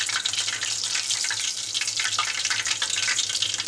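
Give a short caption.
Tempura oil sizzling in a deep pot with a steady, dense crackle of fine pops.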